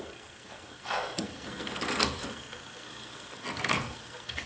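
Wooden hand screw clamps being handled and snugged onto wooden moulding: three soft rubbing, knocking handling sounds, over a faint steady high-pitched whine.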